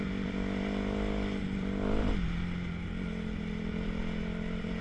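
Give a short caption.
2006 Kawasaki KX250F's single-cylinder four-stroke engine running under way on a dirt trail, its note rising and falling again and again as the throttle is opened and rolled off.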